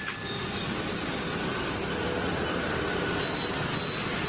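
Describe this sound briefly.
Tomato masala frying in oil on a flat iron griddle, with a metal spatula scraping and mashing across the plate and several sharp clanks where it strikes the griddle.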